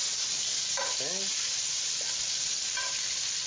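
Diced venison browning in hot oil in a frying pan, sizzling steadily as a spoon stirs it, with a light tap of the utensil about two and a half seconds in.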